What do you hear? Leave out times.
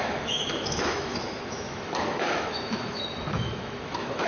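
Squash ball being hit during a warm-up: several sharp racket strikes and ball smacks off the walls, echoing in the court. Short high squeaks of court shoes on the wooden floor come between them.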